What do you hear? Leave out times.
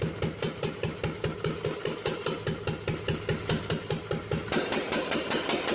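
Ruston 1VSH single-cylinder diesel engine running on its first start, with a steady, even beat of firing strokes.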